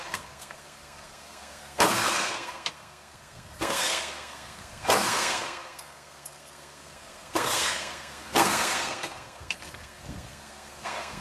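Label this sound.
pistol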